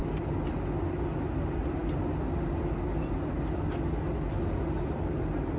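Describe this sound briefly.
Steady cabin noise of an airliner on descent: engine and airflow rumble heard from inside the passenger cabin, strongest in the low range.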